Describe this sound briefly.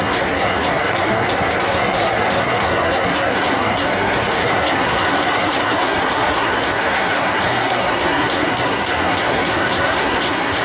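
Diesel locomotives running and moving on the rails, their wheels clicking and clacking over the track.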